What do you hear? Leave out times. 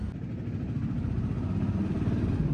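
Motorcycle engine running with an even low throb, growing steadily louder.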